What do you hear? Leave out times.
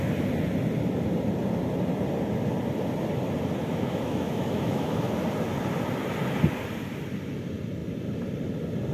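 Heavy storm surf breaking and washing up the beach: a continuous deep rush that swells and eases with the waves.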